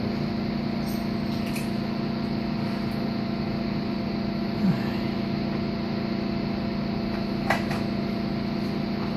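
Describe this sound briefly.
A few sharp, scattered clicks and taps of a screwdriver and screws against a satellite receiver's metal case as the cover is screwed on.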